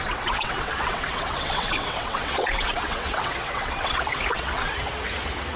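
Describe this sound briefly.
Water splashing and trickling.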